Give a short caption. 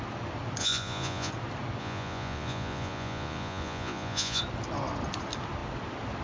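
Flat screwdriver clinking against a steel truck hub and its old seal as the seal is pried out.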